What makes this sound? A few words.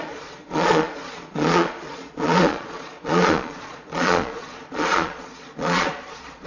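hand saw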